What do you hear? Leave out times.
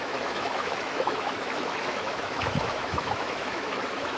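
Shallow creek water flowing steadily over a stony bed, a continuous even trickling rush.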